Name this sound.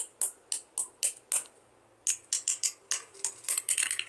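sound collage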